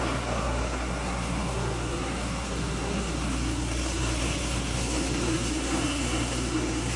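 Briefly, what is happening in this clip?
Pressure washer running steadily: an engine hum under the hiss of a high-pressure water stream from the wand spraying against a building wall.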